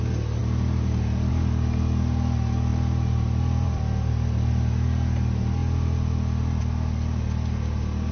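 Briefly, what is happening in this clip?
Side-by-side UTV engine running steadily as it drives a rough trail.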